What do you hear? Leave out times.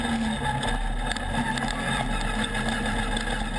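Off-road race buggy's engine running hard at speed, heard from on board, its pitch rising and dipping several times with the throttle over rough dirt.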